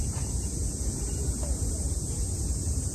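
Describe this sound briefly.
Insects droning steadily in a high, even buzz, with a low rumble underneath.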